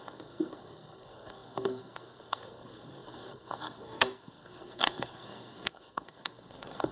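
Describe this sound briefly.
Hobby knife blade scratching and cutting paper against a ruler on a cutting mat, with irregular small scratches, clicks and taps as the paper and ruler are handled.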